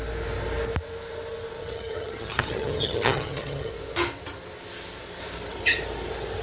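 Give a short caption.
Interior sound of a Long Island Rail Road M7 electric railcar, heard from its small restroom: a steady low rumble with a constant hum, broken by several short sharp clicks and squeaks from the car's fittings.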